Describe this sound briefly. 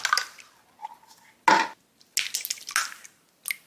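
Small clear plastic slime jars being handled, clicking and tapping, and sticky slime being pulled from a jar with wet crackly squelches.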